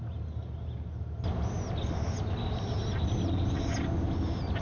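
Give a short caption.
Wild birds calling, mostly short, high, repeated chirps from several birds, over a steady low rumble.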